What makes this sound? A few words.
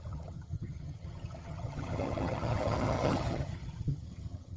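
waves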